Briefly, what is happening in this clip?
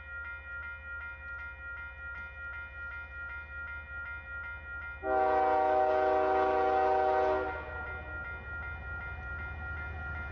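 Grade-crossing warning bell ringing steadily at a quick, even beat while an approaching Canadian Pacific diesel locomotive blows its horn for the crossing.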